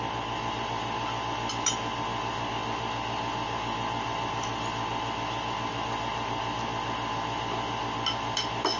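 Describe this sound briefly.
Steady mechanical hum from a running room appliance.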